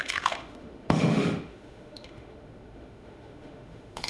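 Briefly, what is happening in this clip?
Eggs being cracked and beaten in a small glass bowl.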